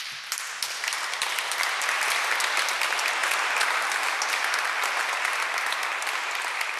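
Concert audience applauding. A few sharp single claps break out first, then within about a second it fills into dense, steady applause that slowly eases off near the end.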